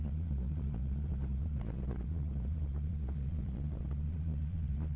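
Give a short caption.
Steady low rumble of wind buffeting the microphone along with road noise from a moving car.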